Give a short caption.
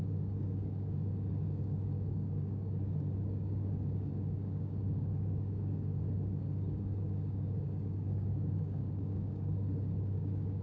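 ATR 72-600 turboprop engines and six-bladed propellers running steadily in flight, heard inside the cabin beside the engine: a loud, even drone with a strong deep hum and a stack of lower tones above it.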